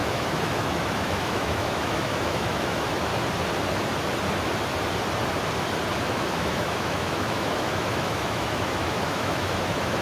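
Steady rushing noise with no pitch or rhythm, even and unchanging throughout.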